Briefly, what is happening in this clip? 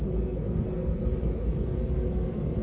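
Cabin noise inside a Spirit Airlines Airbus A320-family jet on the ground: a steady deep rumble with a steady hum over it, engines running at idle as the aircraft moves before takeoff.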